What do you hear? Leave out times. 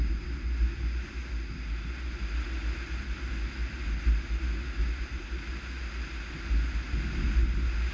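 Mercedes-Benz W124 coupe driving on a wet road, heard from a GoPro mounted outside the car: wind buffeting the microphone over a steady low rumble of road and tyre noise.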